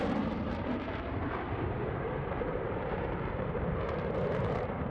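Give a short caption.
F/A-18F Super Hornet's twin GE F414 turbofan jet engines roaring on a low flying pass.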